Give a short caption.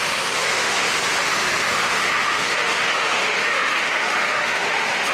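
O-gauge model trains running on three-rail track: a steady rolling rattle of wheels on the rails.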